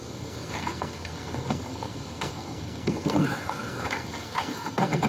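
Irregular plastic clicks, taps and rattles as a Simplex horn strobe's housing and its wires are handled, with a few sharper knocks, the loudest about five seconds in.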